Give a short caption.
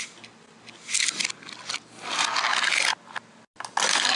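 A series of short scraping, clattering bursts with quiet gaps between them, from small toy trains being knocked about and handled on a paper-covered tabletop and plastic playset.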